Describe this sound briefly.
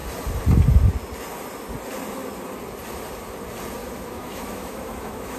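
Honey bees buzzing steadily as a package of bees is shaken and poured out into a hive, stirred up and flying.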